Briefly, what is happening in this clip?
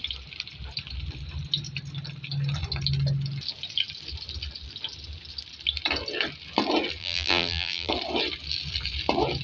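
Chopped garlic and onion sizzling steadily in hot oil in a wok.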